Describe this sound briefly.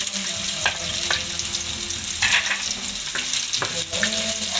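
Chopped onion and garlic sizzling in hot oil in a wok, a steady frying hiss with a few sharp clicks.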